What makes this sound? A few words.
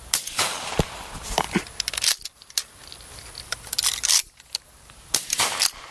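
shotgun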